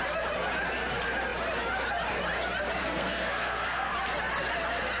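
Studio audience and cast laughing hard and without a break, heard through an old 1970s TV recording; it cuts off suddenly near the end.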